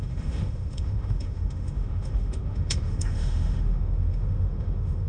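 Moving vehicle: a steady low engine and road rumble, with a couple of short sharp clicks about two and a half seconds in.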